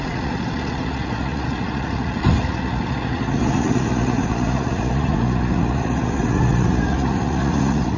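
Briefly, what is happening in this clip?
Fire engine's diesel engine running as the truck drives, its pitch rising and falling with speed.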